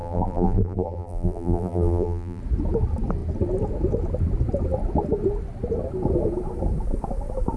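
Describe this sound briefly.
Stream water rushing and gurgling over rocks, heard from underwater: a steady, muffled, low rush with irregular gurgles.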